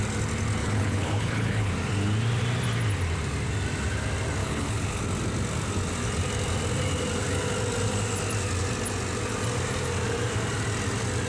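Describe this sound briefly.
Several large cruiser motorcycles riding at low speed through tight turns, their engines rising and falling in pitch as the riders work the throttle.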